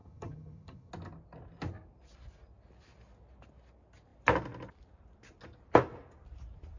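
Hinged slatted wooden door of a trash can enclosure being swung and shut: a few light clicks and knocks, then two sharp wooden bangs about a second and a half apart, the second the louder.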